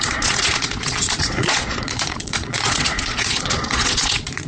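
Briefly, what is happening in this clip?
Foil Pokémon booster pack wrapper crinkling and tearing as fingers work at its top edge to rip it open, in irregular small crackles.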